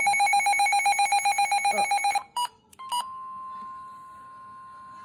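Midland weather alert radio sounding its alarm: a rapid pulsing beep, about ten a second, that stops about two and a half seconds in. After two short clicks, a steady single-pitch tone begins and holds: the warning alarm tone broadcast by NOAA Weather Radio before a tornado warning is read.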